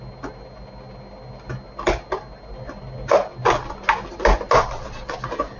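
Cardboard advent-calendar packaging being opened and handled by hand: scattered short clicks and taps, sparse at first and more frequent and louder in the second half.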